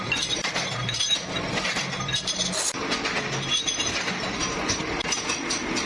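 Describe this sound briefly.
Workshop machinery running steadily, with many irregular metallic clinks and clanks of steel parts.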